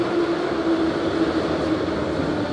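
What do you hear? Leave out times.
Moscow Metro train heard from inside the car, slowing into a station: a steady rumble with a motor whine that falls slowly in pitch as the train brakes.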